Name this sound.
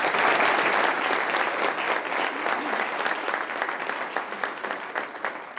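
applause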